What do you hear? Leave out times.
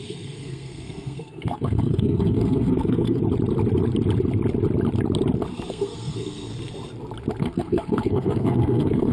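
Scuba diver breathing through a regulator underwater, heard from the diver's own camera.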